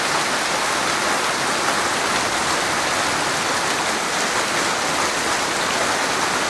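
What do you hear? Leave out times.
Steady rain falling on the ground, an even hiss throughout.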